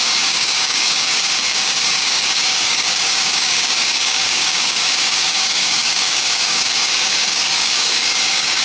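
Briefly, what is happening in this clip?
Sawmill band saw running freely, not cutting, with a steady, loud hiss and a constant hum under it.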